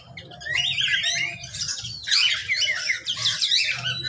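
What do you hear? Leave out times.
Many aviary birds, mynas and small parrots, calling at once: a dense, shrill chatter of squawks and chirps.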